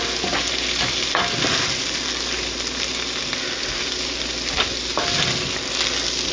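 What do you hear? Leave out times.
Onions and peppers with melting cheese sizzling in a cast-iron skillet as a wooden spoon stirs and scrapes, the spoon clicking against the pan again and again.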